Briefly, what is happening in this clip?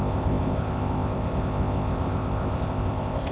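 Steady low hum and whirr of a stationary JR 115-series electric train standing at the platform with its doors open, its onboard auxiliary equipment running.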